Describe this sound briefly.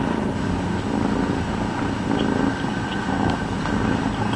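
Kitten purring in a steady, continuous low rumble.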